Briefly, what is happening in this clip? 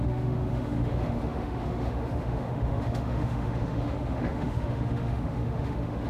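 Inside a moving bus: a steady low engine hum and road noise while driving, with scattered light clicks and rattles.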